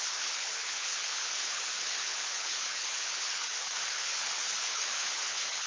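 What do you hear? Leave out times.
Rain falling steadily in a dense, even hiss.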